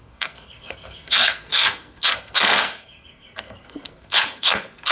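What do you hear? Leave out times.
Cordless impact driver running in short bursts, about ten in all, tightening the carburetor mounting bolts on a chainsaw.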